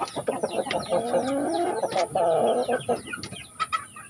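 Young chickens calling: two drawn-out pitched calls, the first about a second long and the second shorter, with scattered short clicks and taps between them.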